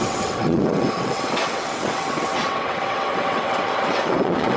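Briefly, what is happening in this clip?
Freight-style train movement: steel wheels of a DE10 diesel locomotive and new Keisei 3050-series electric cars squealing steadily on curved track at low speed, with a few clanks over rail joints and points.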